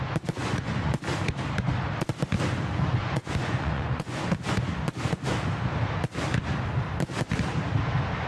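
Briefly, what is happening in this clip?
Fireworks display: a dense, rapid barrage of bangs over a constant low rumble.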